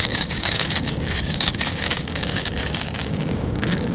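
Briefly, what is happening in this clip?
Rattle beads inside a hard topwater plug clicking as a hooked bluefish shakes on it while the hook is worked out with pliers: a rapid, irregular rattling.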